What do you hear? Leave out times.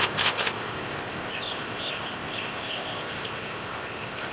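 Camera shutters firing in rapid bursts of a few clicks each, about five bursts, over a steady background hiss.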